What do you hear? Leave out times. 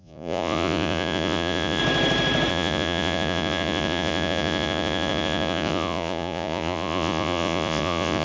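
Brother electric sewing machine top stitching a straight seam.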